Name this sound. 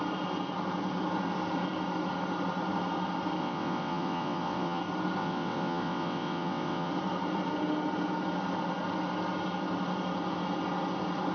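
milling machine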